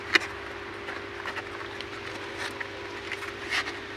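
Kittens' claws scratching and pattering on the cardboard floor of a box as they scramble about, with one sharp tap about a third of a second in. A faint steady hum runs underneath.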